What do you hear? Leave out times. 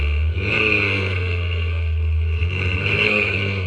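YCF 125cc four-stroke pit bike engine, heard from a camera mounted on the bike, revving up and down with the throttle through the corners.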